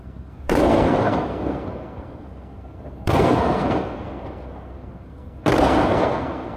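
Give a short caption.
Aerial firework shells bursting one after another.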